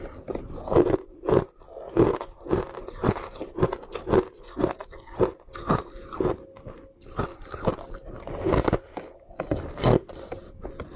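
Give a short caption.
Ice crunching between the teeth as pieces are bitten off a frozen block and chewed: repeated sharp crunches with short pauses between bites.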